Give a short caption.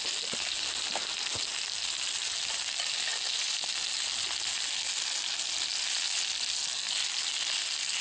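Boerewors sausage frying in hot fat in a black pan, a steady sizzle with scattered small pops and spits.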